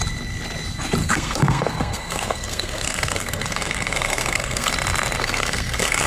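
Traxxas TRX-4M Bronco RC crawler's small electric motor and gears whining steadily as it climbs, with knocks and clatters of its tyres over loose broken wood. A louder scraping rustle of the debris comes near the end.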